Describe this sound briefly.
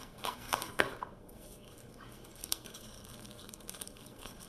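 A small cardboard box being handled and slid open: quiet rustling and scraping of paperboard.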